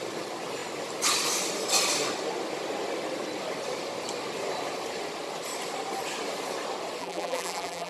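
Steady background rush of a busy food centre, with a brief clatter about one and a half seconds in.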